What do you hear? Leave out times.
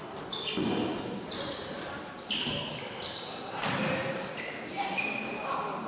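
Badminton rally in a large hall.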